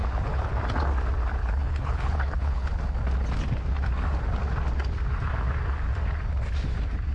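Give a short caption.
A mountain bike rolling down a rough trail, with tyre noise and a constant run of clicks and rattles from the bike. Wind buffets the camera microphone as a heavy low rumble.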